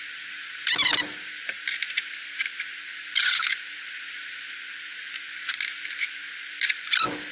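Small drone hardware being handled: a hex screwdriver, tiny motor screws and a brushless motor click and rattle against the frame as the motor is screwed onto a frame arm. Three short clattering rattles stand out, about a second and a half, three and seven seconds in, among scattered light clicks.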